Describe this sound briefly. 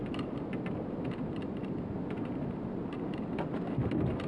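Fishing reel being cranked with mechanical clicking.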